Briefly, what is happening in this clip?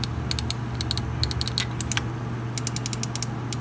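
Glorious Model O gaming mouse buttons clicking in irregular clusters of sharp clicks as the mouse is clicked and squeezed in the hand, with little creak from the lightweight honeycomb shell. A steady low hum runs underneath.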